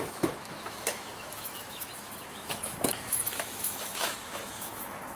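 Scattered knocks and clunks of hard gear cases being shifted and stacked inside the cargo area of a van, several separate thumps spread over a few seconds.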